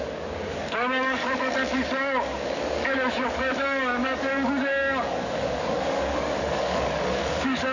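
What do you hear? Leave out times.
Autocross race cars' engines running on a dirt circuit, a steady engine drone under a commentator's voice over a public-address loudspeaker.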